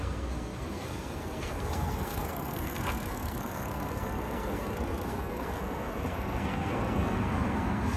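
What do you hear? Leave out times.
Road traffic passing on a street, a steady rumble.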